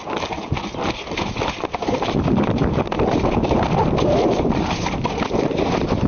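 Coloured cob cantering on grass, its hoofbeats thudding in quick succession. Wind rushing over the microphone gets loud about one and a half seconds in.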